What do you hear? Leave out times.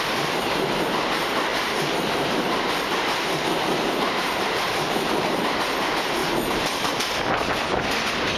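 R160A subway train accelerating out of an underground station, its cars running past on the rails as a steady, loud wash of wheel and rail noise.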